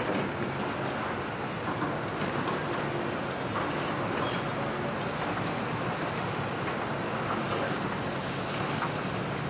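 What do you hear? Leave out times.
Demolition excavators (a Liebherr R 936 and a CAT 330F) working a pile of broken concrete and rebar: diesel engines running steadily under load.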